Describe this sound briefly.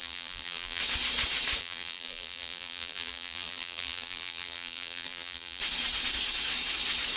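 Water running steadily from a shower, a constant spray with no change in level.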